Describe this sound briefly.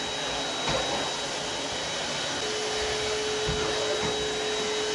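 Numatic Henry canister vacuum cleaner running steadily on a hard floor, with a high steady whine over its rushing air. A few sharp knocks sound now and then.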